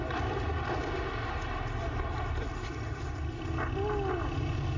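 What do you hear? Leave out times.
Motorcycle engine running at a steady road speed, with a constant low rumble of engine and wind on the microphone.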